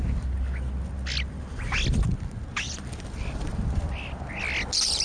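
European starlings feeding right at the microphone, giving a string of short, harsh squawks and calls, the loudest about four and a half seconds in, with a few dull low thumps mixed in.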